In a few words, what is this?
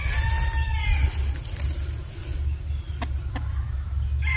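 rooster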